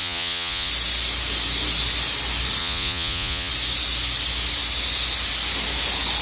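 Gravity-feed compressed-air spray gun hissing steadily as it sprays clear varnish onto a polished headlight lens, with a low hum underneath that stops near the end.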